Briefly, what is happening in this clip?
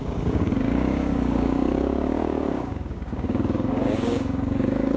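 Dirt bike engine running under the rider as it rides a bumpy track, its pitch rising and falling with the throttle, with clatter over the rough ground.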